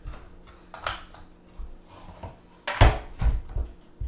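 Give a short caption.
Handling sounds of a hardcover coin album being closed and moved about over a wooden drawer: soft rustles and light bumps.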